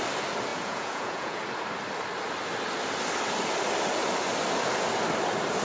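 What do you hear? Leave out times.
Ocean surf breaking and washing up a sandy beach: a steady rushing that slowly swells and eases.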